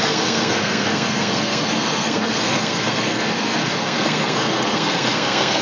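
FSE diesel railcar running steadily along the line: an even, unbroken noise of engine and wheels on the rails.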